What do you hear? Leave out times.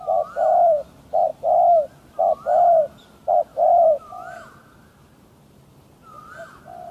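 Spotted dove cooing: two long runs of rapid repeated coos.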